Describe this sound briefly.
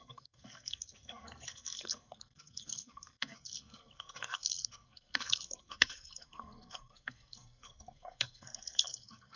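Close-up eating sounds of a person chewing black bean sauce noodles (jajangmyeon): an irregular, continuous run of small wet mouth clicks and smacks.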